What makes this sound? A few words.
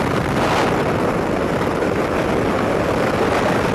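wind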